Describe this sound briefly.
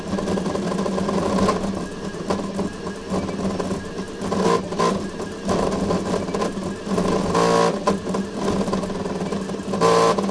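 Voron 3D printer printing a Benchy at speed-run settings (150k acceleration, 350 mm/s): its stepper motors buzz and whine in rapid, ever-changing tones as the toolhead darts about, over a steady hum.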